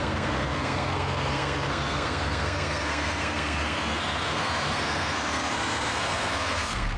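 Large hall audience applauding steadily, a dense wash of clapping. A whooshing sound climbs steadily in pitch beneath it, and both cut off abruptly near the end.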